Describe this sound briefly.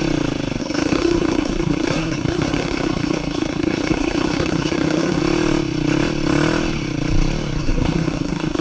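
Yamaha WR250F's single-cylinder four-stroke engine running low and steady.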